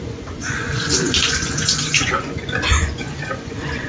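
Bathroom sink tap running for about a second and a half, water splashing into the basin, followed by a couple of small knocks.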